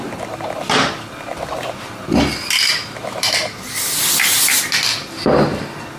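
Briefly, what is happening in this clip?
Hands working fabric and cardboard on a wooden tabletop, with rustling and handling noise.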